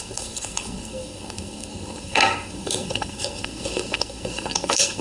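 Chocolate egg shell being bitten and chewed close to the microphone: scattered small clicks and crackles, with one louder crunch about two and a half seconds in.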